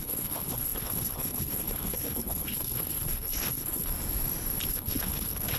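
Steady high-pitched insect chirring, with a faint low rumble underneath and one soft sharp click about five seconds in.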